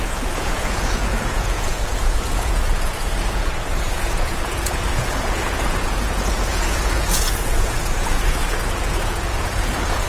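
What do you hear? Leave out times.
Wind buffeting the microphone in uneven gusts, over the wash of choppy sea water around a small drifting boat.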